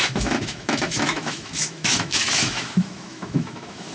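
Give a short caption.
Irregular footsteps, knocks and bumps on a locomotive's steel floor plates and cab fittings, with rubbing handling noise, as someone squeezes from the driving cab into the narrow engine-room walkway.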